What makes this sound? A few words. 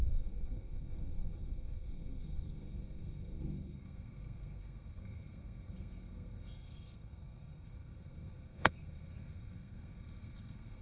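golf club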